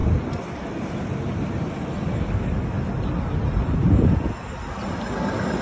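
City street noise with traffic, and wind rumbling on the phone's microphone. A louder low rumble swells and fades about four seconds in.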